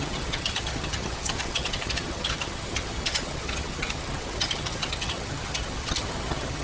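Typing on a computer keyboard: a run of short, irregularly spaced key clicks as a login is entered.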